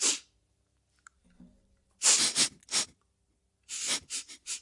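A person sniffing and breathing hard into a close microphone: short, noisy bursts, with several in quick succession near the end.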